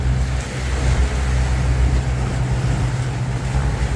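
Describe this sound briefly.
Wind rumbling on the microphone over sea swell washing against the rocks, with the engine of a small fishing boat running past across the water.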